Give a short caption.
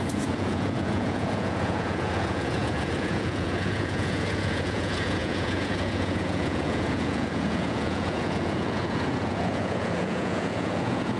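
Amtrak passenger cars rolling away from the station, steel wheels rumbling and clicking over the rails.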